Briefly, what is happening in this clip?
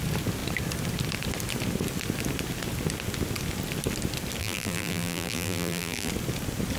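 Wood campfire crackling, with irregular sharp pops and snaps scattered throughout over a steady low background hiss.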